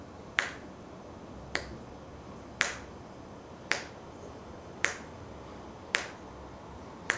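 A man snapping his fingers slowly and evenly, seven sharp snaps a little over a second apart, with quiet room tone between them.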